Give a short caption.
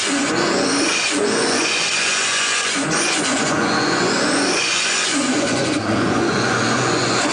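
Nissan S13 drift cars at full throttle in a tandem drift.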